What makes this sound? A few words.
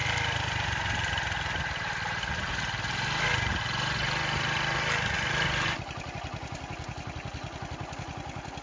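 vehicle engine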